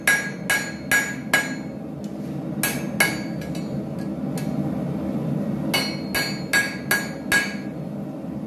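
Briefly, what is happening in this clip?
Hand hammer striking red-hot angle iron on an anvil, forging it into a hook.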